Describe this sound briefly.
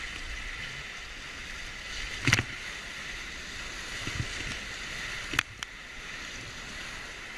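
Whitewater rapids rushing and splashing around a kayak, a steady noisy rush that grows slowly louder as the boat runs through the rapids. Two sharp knocks.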